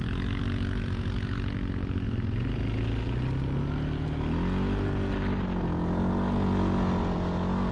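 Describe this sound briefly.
ATV engine running under way.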